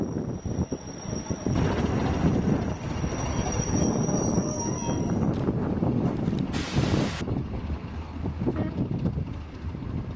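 Heritage diesel multiple unit running along the line, heard from a carriage window, its wheels squealing steadily on the rails. The squeal fades after about five seconds, and about seven seconds in there is a short loud hiss, followed by quieter noise.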